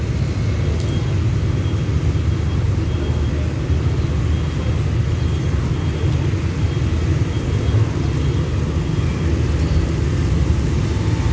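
Steady low rumble of a Thai rapid train's passenger coaches rolling slowly along the platform as the train pulls out of the station.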